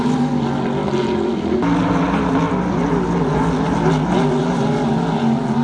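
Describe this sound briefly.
Racing engines of two Pro Light hydroplanes at speed on the water: a loud, steady drone whose pitch wavers up and down.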